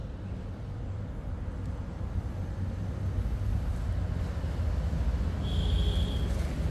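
Steady low background rumble that grows slightly louder, with a brief high-pitched tone about five and a half seconds in.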